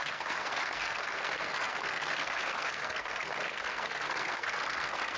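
A crowd applauding, steady continuous clapping.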